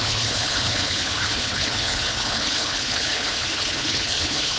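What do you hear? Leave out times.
Raw chicken pieces sizzling as they fry in hot oil in a black karahi while being stirred with a wooden spatula.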